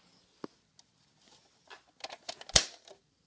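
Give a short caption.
Plastic toy vehicles and a toy trailer being handled and moved about on carpet: scattered clicks, light rattles and rustles.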